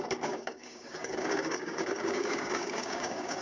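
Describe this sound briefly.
Little Tikes toy push lawn mower clattering steadily as it is pushed over brick paving.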